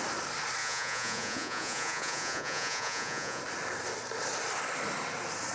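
Paper towel rubbing oil over the inside of a hot cast-iron Dutch oven, a faint, uneven scrubbing with a few small ticks, as a thin oil layer is spread for seasoning.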